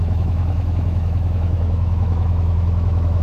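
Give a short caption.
Cessna 150's four-cylinder Continental O-200 engine and propeller running with a steady drone.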